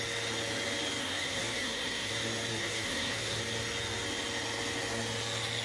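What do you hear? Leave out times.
Festool Rotex RO 150 random-orbit sander running steadily while sanding an acrylic block.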